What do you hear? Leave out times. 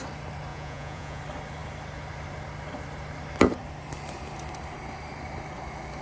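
Original Prusa XL 3D printer running a print, a quiet steady hum from its motors and fans as the printhead moves.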